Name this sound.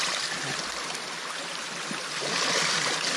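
river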